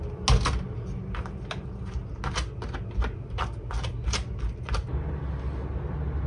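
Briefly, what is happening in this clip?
Spoon scraping and tapping while spreading pesto on a slice of crusty bread on a metal plate.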